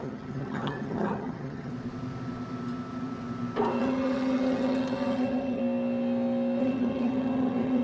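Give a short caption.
Hydraulic shop press running.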